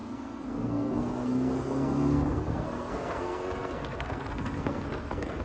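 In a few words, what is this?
car engine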